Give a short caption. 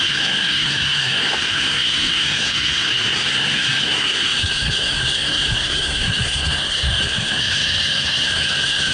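A steady, high-pitched chorus of calling insects and frogs.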